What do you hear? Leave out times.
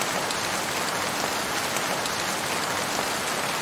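Heavy rain falling steadily, an even hiss without distinct drops or thunder.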